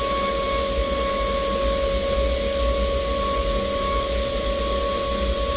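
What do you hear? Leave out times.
Air turbine spindle at 40,000 RPM contour-milling 6061 aluminium with a tiny two-flute carbide ball mill: a faint, steady high whine.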